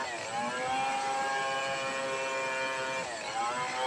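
Homemade two-stroke chainsaw built like a Stihl 070, running at high speed while cutting through a hardwood log. Its pitch dips briefly and recovers twice, about three seconds apart.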